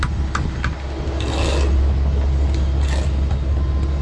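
Steel bricklaying trowels scraping and tapping against solid concrete blocks as mortar is worked at the joints: a few light clicks in the first second, then two longer scrapes about one and a half and three seconds in, over a steady low rumble.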